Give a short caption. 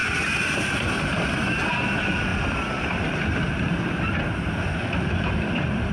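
A 7.25 in gauge Tinkerbell-class live steam locomotive and its ride-on cars approaching and running past.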